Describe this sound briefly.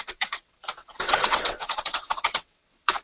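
Computer keyboard typing.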